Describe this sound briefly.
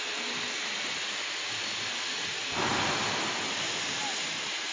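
Steady hiss of construction-yard background noise.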